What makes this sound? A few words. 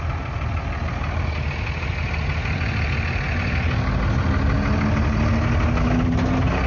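car engine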